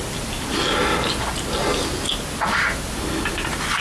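Small clicks and taps of a wristwatch case and hand tools being handled on a workbench, with several sharp clicks in the second half and the loudest just before the end.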